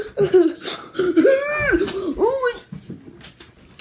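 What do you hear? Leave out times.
A boy laughing: short wheezy bursts.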